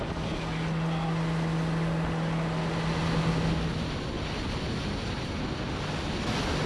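Outboard motor running as a small boat motors across the water, its steady hum fading back about halfway through, over the rush of water past the hull and wind buffeting the microphone.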